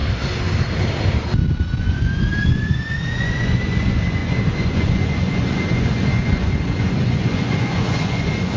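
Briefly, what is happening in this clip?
Boeing 747's four jet engines running as the aircraft taxis and lines up on the runway, a steady loud rumble.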